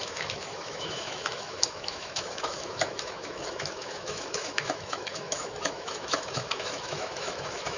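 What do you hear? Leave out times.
Wire whisk stirring a thin flour-and-water batter in a stainless steel bowl: faint wet stirring with irregular light ticks of the wires against the steel.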